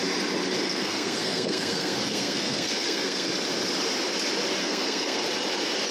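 Freight train of tank cars rolling past on the adjacent track: a steady noise of wheels on rails with a few faint clicks.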